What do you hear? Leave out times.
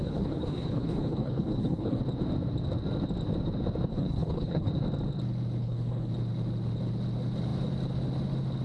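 Dirt-track race car's engine heard from inside the cockpit, running at low revs while the car rolls slowly.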